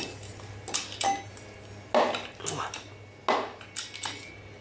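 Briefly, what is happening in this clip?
Steel tools and press parts clinking and knocking while a bushing is centred for pressing on a JCB 3CX, with four sharper ringing metal knocks.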